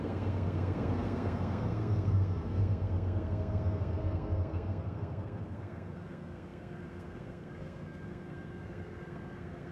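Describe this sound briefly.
SunRail commuter train rolling by with steady wheel-on-rail noise.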